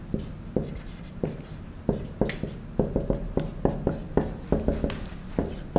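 Marker writing on a whiteboard: a faint, irregular run of short strokes and taps as letters and dots are written.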